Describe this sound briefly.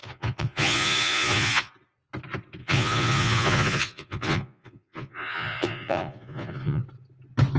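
Cordless drill-driver running in short bursts.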